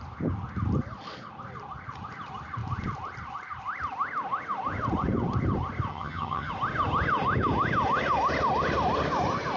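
Fast up-and-down yelp siren on a rally zero car, a pickup, growing louder as it approaches and passes, with the pickup's engine and tyres underneath. The siren warns that the stage is about to go live and clears it ahead of the competing cars.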